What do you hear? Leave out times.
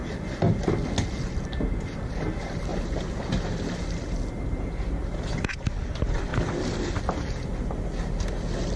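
Wind buffeting the microphone over a steady low rumble on a fishing boat, with three sharp knocks.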